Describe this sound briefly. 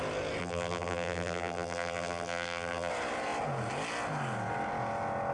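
Mud drag racing vehicle's engine running hard at high revs.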